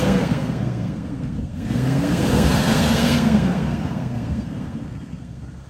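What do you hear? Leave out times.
Jeep Grand Cherokee's 4.0-litre straight-six revved hard in about five bursts as it strains to climb a muddy, snowy bank. Each rev rises and falls in pitch.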